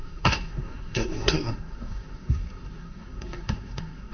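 Small metal repair tools clicking, tapping and scraping against the inside of an iPhone as its tiny internal screws are removed: several separate sharp clicks, with a brief scrape just after the first second.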